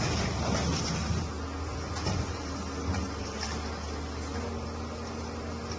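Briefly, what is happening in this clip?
Hyundai excavator's diesel engine running steadily while its hydraulic scrap shear works on scrap steel, with scattered clanks and crunches of metal.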